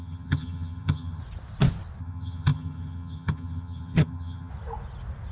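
A basketball bouncing on asphalt: six single bounces, a little under a second apart, the sixth the loudest, over a low steady background rumble.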